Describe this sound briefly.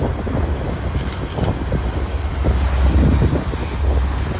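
Freight train led by diesel locomotives crossing a steel girder bridge.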